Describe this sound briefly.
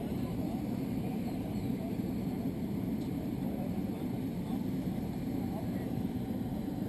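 Steady low mechanical drone of an airport apron beside a parked jet, with a crowd talking.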